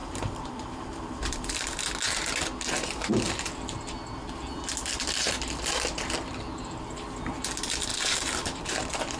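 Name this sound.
card pack wrapper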